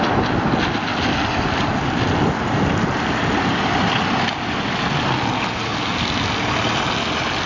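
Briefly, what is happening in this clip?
Road noise of a Mercedes Sprinter ambulance driving past and pulling away, with wind buffeting the microphone; no siren is sounding.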